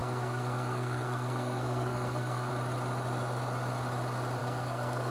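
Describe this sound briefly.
Steady drone of a turboprop airliner's engines and propellers heard from inside the passenger cabin.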